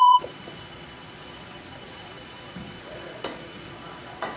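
A loud, high, steady test-tone beep of the colour-bar kind, cut off after about a third of a second. Then quiet room sound with a couple of faint ticks or knocks.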